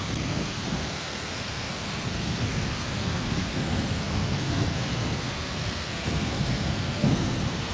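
Wind gusting on an outdoor nest-camera microphone: a steady hiss with low rumbling surges that swell and fade every few seconds.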